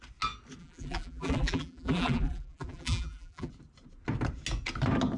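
Flat screwdriver prying at the retaining clips of a Buick Nailhead 401 distributor cap, with the cap and distributor body knocking as the cap is worked loose: a run of irregular clicks and knocks.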